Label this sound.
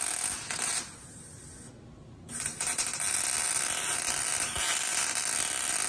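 welder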